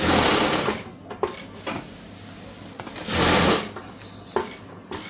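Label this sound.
sewing machine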